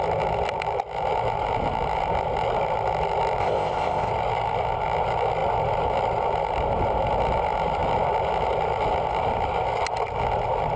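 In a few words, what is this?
wind noise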